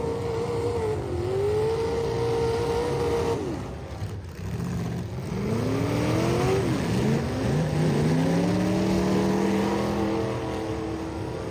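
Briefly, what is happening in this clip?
Several demolition derby car engines revving hard, their pitch sweeping up and down over and over as the cars accelerate, reverse and ram one another.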